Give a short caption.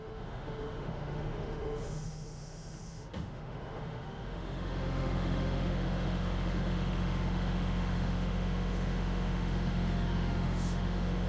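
Compact diesel tractor engine running at a steady speed.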